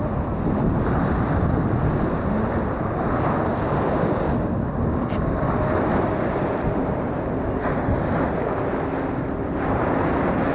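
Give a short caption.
Small sea waves breaking and washing up a sandy shore, with wind buffeting the microphone.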